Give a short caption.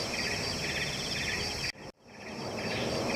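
Outdoor insect chorus.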